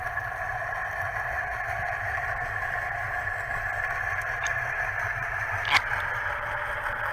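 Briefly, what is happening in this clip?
Underwater recording of a steady engine drone from boat traffic carried through the water, holding an even pitch throughout, over a low rumble of water noise.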